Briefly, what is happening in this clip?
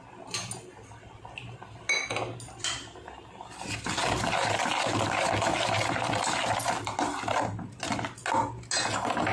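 Steel spoon stirring thick tomato gravy in a stainless steel pot: scattered clinks and taps of the spoon against the pot.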